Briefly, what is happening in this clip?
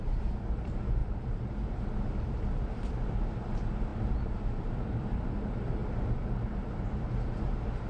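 Car driving along a road, its engine and tyre noise heard from inside the cabin as a steady low rumble.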